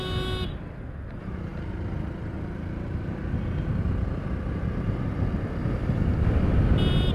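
Wind rush and engine noise on a helmet-mounted camera of a motorcycle being ridden at speed. A vehicle horn beeps for about a second at the start and briefly again near the end.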